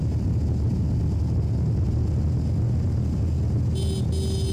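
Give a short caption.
TVS Metro Plus 110 cc single-cylinder engine running at a steady cruise, heard as a helmet-mounted mic catches it, with heavy low wind rumble.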